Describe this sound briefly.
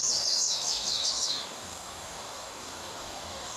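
Icterine warbler singing.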